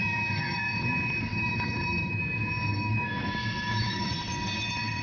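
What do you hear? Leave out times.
Railroad tank cars rolling past, their wheels squeaking in several steady high pitches over the low rumble of the cars on the rails.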